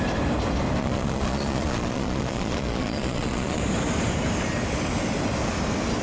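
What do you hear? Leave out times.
Freight cars rolling past: steady rumble and clatter of steel wheels over the rails.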